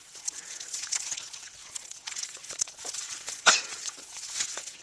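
Crinkling, crackling rustle of latex gloves coated in petroleum jelly being rubbed and squished together. There is one sharp knock about three and a half seconds in.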